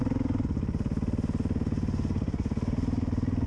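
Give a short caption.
Dirt bike engine running along a woodland trail.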